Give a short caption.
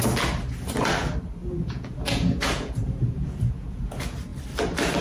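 A deck of tarot cards being shuffled by hand: irregular clusters of quick card flicks and riffles, with pauses between them.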